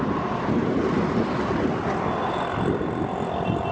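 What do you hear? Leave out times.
ALCo diesel locomotive hauling a passenger train, its engine chugging loudly and steadily as it approaches.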